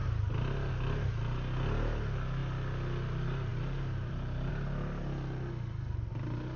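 Motorcycle engines running as the riders pull away and ride off, a steady, even engine note.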